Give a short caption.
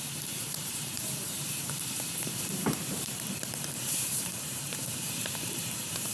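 Wood campfire of burning logs crackling: irregular sharp pops over a steady hiss.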